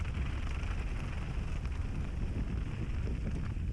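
Wind buffeting an action camera's microphone on a mountain bike descending fast, mixed with the steady noise of the tyres rolling over loose gravel and stones.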